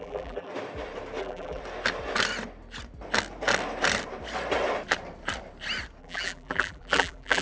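Cordless impact driver hammering out the countersunk screws that hold the hydraulic coupler's cylinder, which are torqued and held with thread-locker. It runs steadily for about two seconds, then goes in a series of short bursts.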